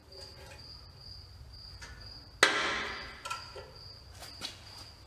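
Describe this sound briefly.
Sharp metal knocks and clanks as a 4R70W transmission is worked loose and lowered on a transmission jack.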